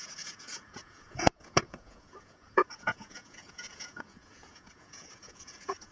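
A wad of paper towel rubbing over wood, a dry brushing hiss in spells at the start and near the end, with a few sharp knocks in between, the loudest two about one and a half seconds in.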